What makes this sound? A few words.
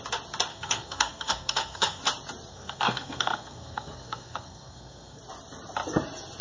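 angle grinder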